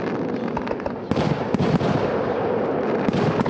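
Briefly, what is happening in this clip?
Aerial fireworks display: shells bursting with frequent sharp bangs, one after another, over a continuous noisy wash.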